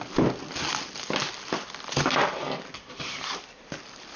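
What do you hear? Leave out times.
Clear plastic bag crinkling and tearing as it is pulled off a handheld vacuum, with a few sharp knocks from handling.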